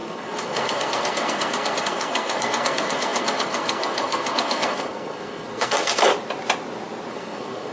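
Juki TL98Q straight-stitch sewing machine stitching a curved quilt seam at a steady fast pace, a rapid even ticking for about four seconds. About a second after it stops come a few sharp clicks and one loud snap, typical of the machine's thread-cutter button trimming the thread.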